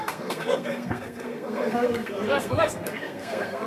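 Several people talking at once: overlapping chatter of voices in a room.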